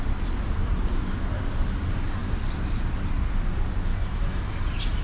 介達國小, 金峰鄉, Taitung County - Morning in school
at the school, birds sound, sound of children, Dog barking